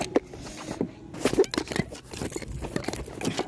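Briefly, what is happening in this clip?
Close handling noise.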